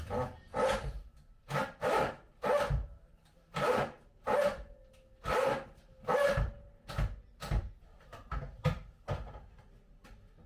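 Cordless drill-driver running in about a dozen short, sharp bursts, driving masonry screws to fix a display unit to the wall.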